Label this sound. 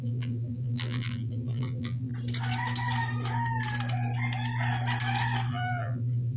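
rooster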